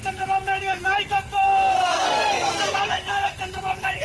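A group of men shouting slogans in unison, the same short phrase repeated over and over with raised, strained voices.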